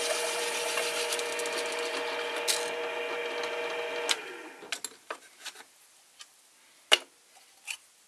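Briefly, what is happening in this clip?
Benchtop drill press motor running steadily while its bit drills into a plastic ping pong ball held in a 3D-printed jig.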